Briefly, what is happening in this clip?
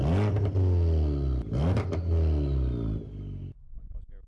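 Ford Fiesta ST's turbocharged four-cylinder engine revved hard in repeated throttle blips.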